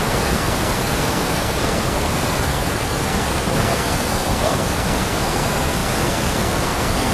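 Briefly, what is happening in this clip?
Water pouring over the partly frozen Keila Waterfall, a steady, even rush with no change in level. Faint voices come through now and then.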